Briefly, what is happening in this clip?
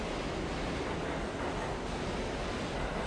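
NYC subway train running slowly along a station platform, its motor whine falling in pitch as it slows.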